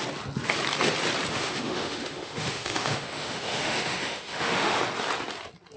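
Thin black plastic bag rustling and crinkling as it is pulled off a cardboard box and bunched up, in several surges of a second or two.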